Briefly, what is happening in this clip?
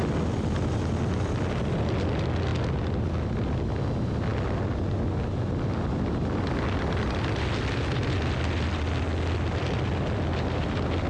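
Steady wind roar buffeting the camera microphone of a Honda X-ADV 750 riding at highway speed, over a deep, even rumble of engine and road.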